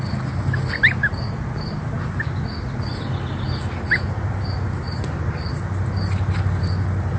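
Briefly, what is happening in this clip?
Ten-day-old goslings peeping.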